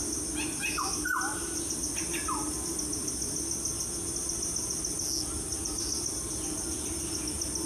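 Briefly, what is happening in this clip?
Crickets trilling steadily in a fast-pulsing high buzz.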